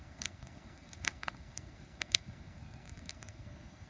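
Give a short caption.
Campfire of dry sticks and twigs crackling, with irregular sharp pops and snaps.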